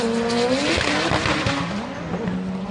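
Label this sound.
race car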